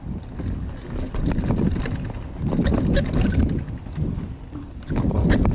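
Trek mountain bike rolling along a dirt trail strewn with dry leaves and sticks: the tyres rumble and crunch over the ground, with scattered rattles and clicks from the bike and wind buffeting the microphone.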